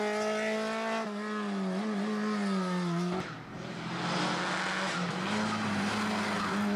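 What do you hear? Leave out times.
Hillclimb race cars, among them an orange Simca 1000 Rallye and a Peugeot 106, driven hard up a twisting road one after another. The engines rev up and drop back over and over with the gear changes and corners.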